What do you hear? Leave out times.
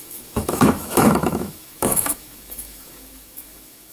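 Hand tool and copper wire clicking and scraping as the insulation is stripped from an electrical wire's conductor.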